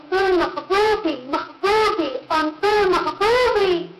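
A woman singing unaccompanied in a high voice: a string of short notes, each rising and then falling in pitch, with brief breaks between them.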